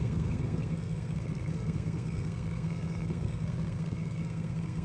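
Komatsu PC05-6 mini excavator's three-cylinder Komatsu diesel engine idling steadily, heard up close.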